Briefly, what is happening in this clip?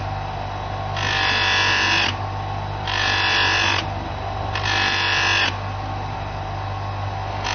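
Small bench grinder running with a buffing wheel loaded with brown polishing compound, its motor humming steadily.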